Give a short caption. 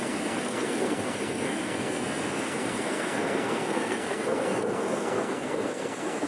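Rain falling steadily and loudly onto wet paving, potted plants and garden foliage, an even hiss with slight swells in intensity.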